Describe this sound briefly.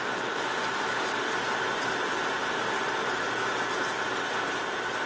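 Metal lathe turning at about 250 RPM while a 55/64-inch twist drill fed from the tailstock bores into a steel bushing blank: steady running and cutting noise from the drill.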